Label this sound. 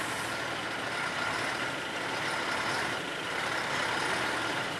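truck engine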